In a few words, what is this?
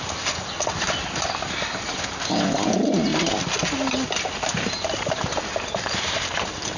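pigeon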